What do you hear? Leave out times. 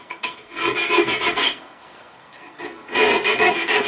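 A narrow file rasping back and forth across the spine of a steel knife blade held in a vise, cutting decorative notches. It goes in quick, even strokes.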